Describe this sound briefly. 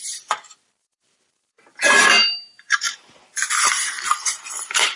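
Hands handling a toy pickup: a molded plastic interior insert is pulled out of the truck's body.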